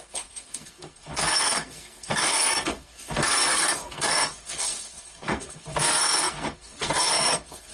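Broom winder turning in strokes as broomcorn is bound onto the broom with wire from a spool: seven bursts of sound about a second apart.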